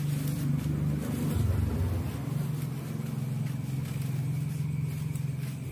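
A steady, loud, low engine-like hum that dips lower for a moment about one and a half seconds in, with faint snips of scissors cutting through newspaper.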